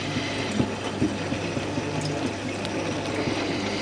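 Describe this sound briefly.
Aquarium filter and pump running: a steady trickle of water over a low hum, with faint irregular clicks scattered through it.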